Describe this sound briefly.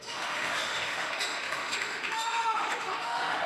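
Basketball dribbled and bouncing on a hardwood gym floor during play, with players and spectators shouting and calling out.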